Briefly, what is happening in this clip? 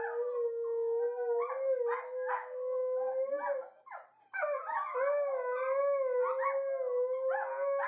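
Alaskan Malamute howling.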